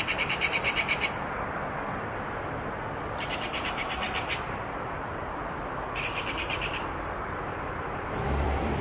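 Eurasian magpie chattering: three bursts of fast, harsh rattles, the first the loudest. A low rumble from an approaching electric train comes in near the end.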